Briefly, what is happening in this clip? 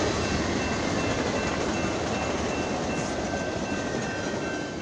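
Amtrak Talgo train passing behind a GE P42 locomotive.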